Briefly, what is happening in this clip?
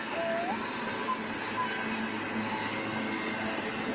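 Loaded double-stack intermodal well cars rolling past, a steady rumble and clatter of steel wheels on the rails.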